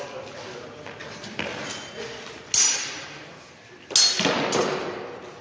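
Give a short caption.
Smallsword sparring: footsteps and stamps on concrete and light clicks of blade contact, with voices now and then.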